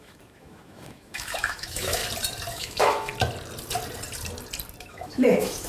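Kitchen tap running into a sink while dishes are washed by hand, starting about a second in, with a couple of sharp clinks of dishes.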